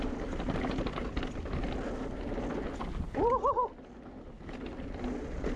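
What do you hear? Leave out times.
A mountain bike being ridden on a trail: steady rumble and wind on the microphone, with the bike clattering and knocking over bumps.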